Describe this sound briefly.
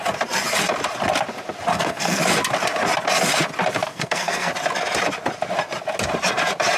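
Cables and plastic wiring-harness connectors being handled and pushed through a car's dashboard opening.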